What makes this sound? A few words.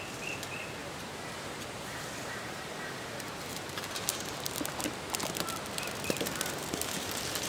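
ferro rod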